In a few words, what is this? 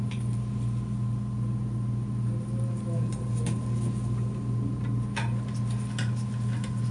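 Allen key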